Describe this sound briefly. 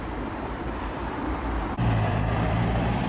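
Road traffic noise, a steady hiss of passing vehicles that slowly grows louder.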